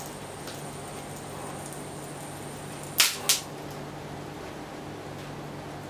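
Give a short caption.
High-voltage discharge from a microwave-oven transformer at about 2000 volts arcing through a 32-inch Hitachi plasma panel: a steady electrical hum with a hiss.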